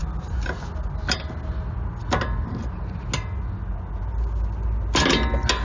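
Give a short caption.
Open-end wrench clicking and clinking on the steel adjusting nut of a tie rod end as it is worked loose.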